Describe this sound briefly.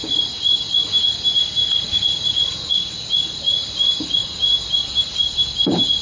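Night insect chorus.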